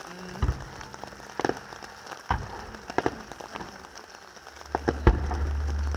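Distant aerial fireworks crackling, with scattered sharp pops from glittering crackle effects. A low steady rumble joins about four and a half seconds in.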